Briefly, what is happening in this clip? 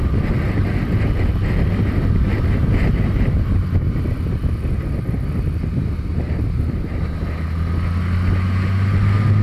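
Motorcycle engine running at track speed, heard under heavy wind rush on the camera microphone.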